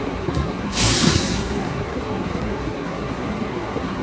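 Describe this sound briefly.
Steady low engine rumble heard from inside a parked car's cabin, broken by several short air hisses from a semi truck's air brakes nearby.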